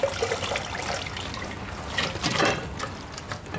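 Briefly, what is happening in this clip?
Roasting-pan juices poured through a metal conical sieve into a glass measuring jug, a trickling splash of liquid.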